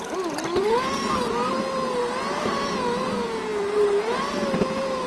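Ford Fiesta ST's turbocharged four-cylinder engine heard from inside the car in sped-up footage, so its pitch is raised. The pitch glides up and down with the revs as the car climbs through a parking garage.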